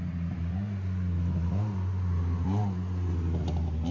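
Cars driving past close together on the street, their engines a steady low hum.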